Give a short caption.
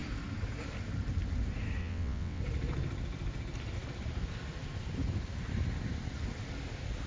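Wind buffeting the microphone across open paddy fields.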